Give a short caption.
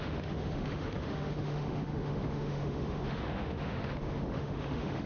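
Kawasaki Ninja ZX-10R's inline-four engine running steadily while riding, its pitch drifting only a little, with wind noise on the microphone.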